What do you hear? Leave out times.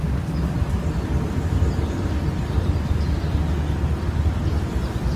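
Outdoor ambience: a steady low rumble, with faint high bird chirps now and then.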